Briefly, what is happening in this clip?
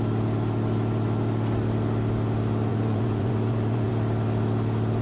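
Cat 140H motor grader's diesel engine running steadily under load.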